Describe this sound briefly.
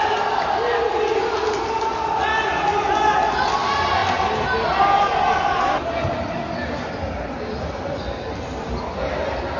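Indoor futsal play on a hard court: the ball thuds off feet and the floor now and then, while players' voices call out across an echoing gym hall.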